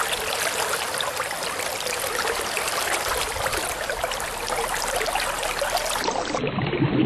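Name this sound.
river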